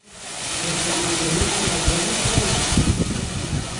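Outdoor ambience fading in just after the start: a steady rushing hiss of a plaza fountain's splashing water, with wind buffeting the microphone in low irregular thumps.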